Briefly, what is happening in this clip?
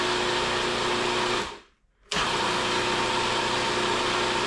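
Food processor motor running steadily while mixing flour and eggs into pasta dough, still crumbly and not yet come together in a ball.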